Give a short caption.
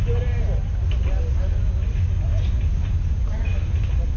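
Outdoor ambience at a baseball game.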